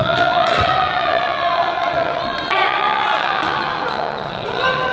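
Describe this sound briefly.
Live basketball game sound: a ball bouncing on a hardwood court amid players' and spectators' indistinct voices.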